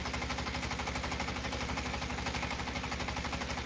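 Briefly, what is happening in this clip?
Belt-driven puffed-snack screw extruder running steadily under load, a rapid, even mechanical clatter that does not change, as it pushes out a continuous puffed rope.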